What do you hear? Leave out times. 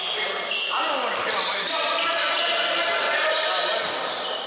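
A basketball bouncing and being dribbled on a gym floor during play, with indistinct voices of players and onlookers calling out throughout, echoing in the gymnasium.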